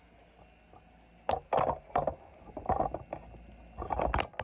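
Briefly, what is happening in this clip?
Irregular knocks and rustling.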